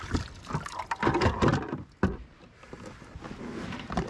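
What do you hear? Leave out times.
Fishing kayak on the water.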